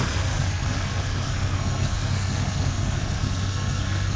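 Engine and road noise of a moving vehicle: a steady low engine hum under an even wash of tyre and wind noise.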